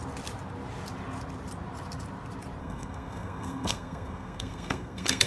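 Plastic parts of a Roborock robot vacuum being handled during cleaning: a few light clicks and taps, with a quick cluster of louder clicks and rustling near the end, over a faint steady background.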